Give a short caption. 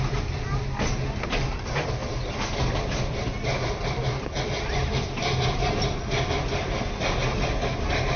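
Steam-hauled train carriage rolling along the track, heard from on board: a steady rumble with wheels clicking and rattling over the rails.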